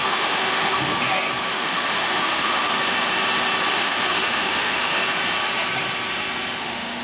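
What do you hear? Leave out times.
Steady whirring hum and hiss of running machinery, carrying several fixed tones.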